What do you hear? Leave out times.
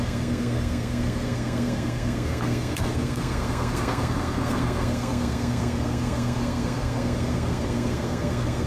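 Steady low hum of running kitchen machinery.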